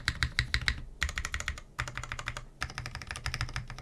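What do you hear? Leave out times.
Equalz Zer0.9 mechanical keyboard with a polycarbonate plate, Milk Gateron switch housings with Kailh Black stems, ePBT keycaps and no dampening, its keys pressed in quick bursts of clacking keystrokes with short pauses between.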